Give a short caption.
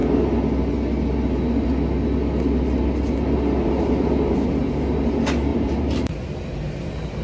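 Airbus A321 cabin noise during taxi: the steady hum of the jet engines at taxi power with a low rumble.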